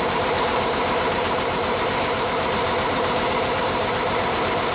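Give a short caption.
ČKD T448p diesel shunting locomotive's six-cylinder diesel engine running steadily as the locomotive moves, heard close beside the engine-room louvres.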